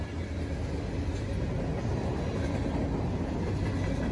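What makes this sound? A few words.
freight train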